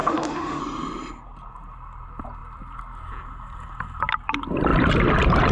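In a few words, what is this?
scuba bubbles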